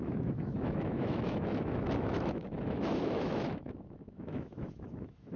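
Wind blowing across the camera microphone, loud and gusting, easing briefly about three and a half seconds in before picking up again.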